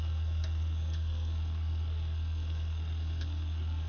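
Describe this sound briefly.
Motor cruiser's engine running at low speed, a steady low drone.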